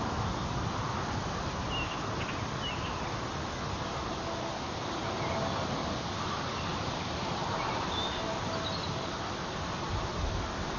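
Outdoor countryside ambience: a steady background hiss with a few faint, distant bird chirps, and a brief low rumble near the end.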